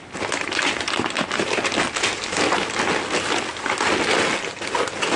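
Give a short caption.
Rustling and crinkling of packets and small items handled and pushed into a backpack, with irregular light clicks and knocks.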